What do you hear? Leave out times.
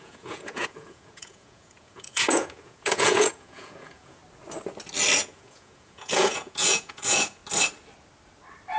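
Glass nippers snipping hand-cut mosaic glass.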